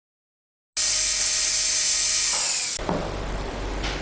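Contra-angle dental handpiece starting suddenly about a second in with a high whine. About two seconds later it changes to a louder, lower grinding as the bur cuts into a typodont molar to open the pulp chamber for a pulpotomy.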